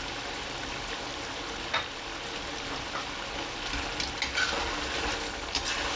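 Chicken gravy sizzling steadily in a metal kadai as it is fried down until the butter separates. There is a sharp clink about two seconds in, and from about four seconds in a slotted metal spatula stirs it, clinking and scraping against the pan.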